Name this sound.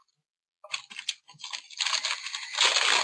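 card pack wrapper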